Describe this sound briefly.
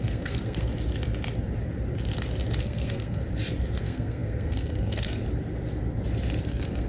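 Piping bag being squeezed and handled, giving irregular soft crackles as the filling is piped into egg halves, over a steady low hum.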